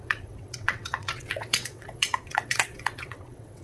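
Silicone spatula stirring gooey slime base in a glass bowl, a run of faint, irregular clicks, as the first spoonful of activator is mixed into the glue.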